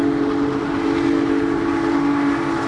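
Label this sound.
steam whistle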